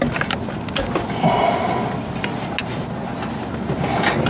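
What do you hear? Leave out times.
Handling noises as a cable is worked and its small plastic plug is pushed into a junction box: scattered clicks and rustles.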